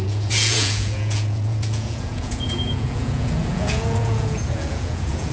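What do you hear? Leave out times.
Inside a 2013 New Flyer XDE40 diesel-hybrid bus (Cummins ISL9 engine, Allison hybrid drive): a steady low hum.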